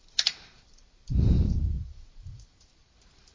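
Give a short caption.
Computer keyboard typing.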